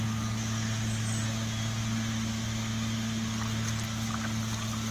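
A steady, unchanging low machine hum with one low pitch and its octave above, over faint outdoor background.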